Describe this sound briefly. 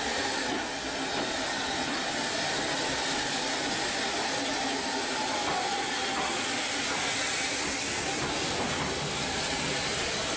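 Steam train close by at a station platform: a steady loud hiss with a rumble under it.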